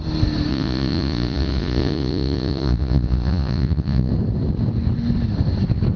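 2003 Kawasaki ZX-6R inline-four through a full Hindle titanium exhaust, accelerating hard. The revs climb, drop at an upshift about three seconds in, and climb again, with wind rushing over the microphone.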